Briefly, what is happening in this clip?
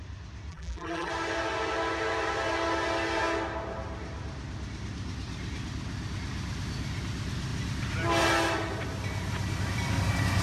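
Norfolk Southern freight train's lead GE Dash 9 diesel locomotive approaching and sounding its multi-chime air horn in the grade-crossing pattern: two long blasts, a short one.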